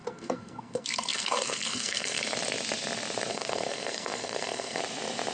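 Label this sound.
seltzer water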